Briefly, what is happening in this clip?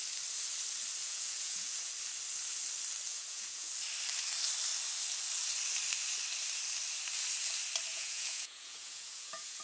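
Food sizzling on a hot grill.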